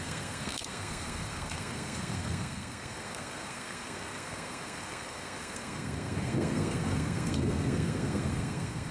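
Steady rain falling during a thunderstorm, with a single sharp tick about half a second in. Low thunder rumbles in over the second half.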